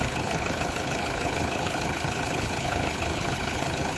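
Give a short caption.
Toyota Hilux Vigo pickup's engine idling steadily, just after being started, with a steady whine running through it.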